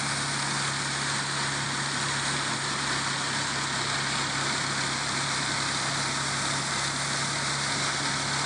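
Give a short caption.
Farm tractor engine running steadily at working speed, driving a shaft-powered maize thresher as corn cobs are fed in, giving a loud constant hum with the thresher's dense churning noise over it.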